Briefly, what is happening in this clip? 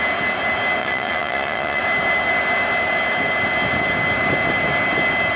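EMD WDG4 diesel-electric locomotives' 16-cylinder EMD 710 engines idling, with a steady high-pitched turbocharger whine over the engine's running noise.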